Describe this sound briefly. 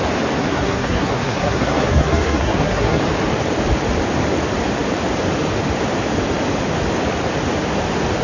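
Mountain stream rushing over rocks: a steady rush of water.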